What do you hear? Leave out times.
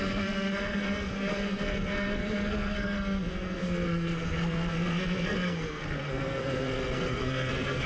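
Club100 kart's 115cc TKM two-stroke engine at racing speed, heard onboard.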